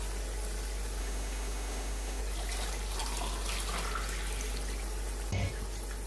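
Chicken pieces bhuna-frying in their masala and juices in a pot on a gas hob, a steady low bubbling sizzle. One sharp knock sounds about five seconds in.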